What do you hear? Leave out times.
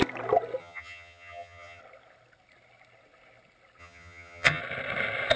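Sea water sloshing and gurgling around a camera at and under the surface.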